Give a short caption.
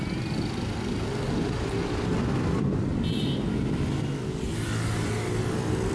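Road traffic: a motor vehicle running close by.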